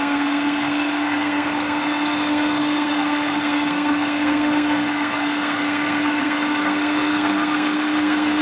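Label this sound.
blender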